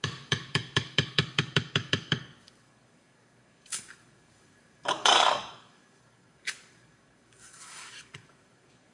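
A spoon knocked rapidly against the rim of a plastic blender cup, about a dozen quick taps, to shake off what it holds. A few clicks follow, then a louder rustle about five seconds in as a banana is taken from a glass bowl, and a softer rustle near the end.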